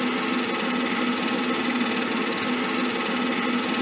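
Jeep engine idling, a steady even hum.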